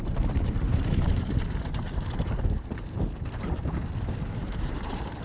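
Wind buffeting the microphone as a mountain bike rides fast down a dirt trail, with tyre noise and a constant rattle from the bike over the rough ground. It eases a little about halfway through.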